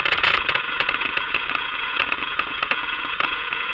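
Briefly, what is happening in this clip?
Motorcycle engine running steadily as the bike rides along a gravel road.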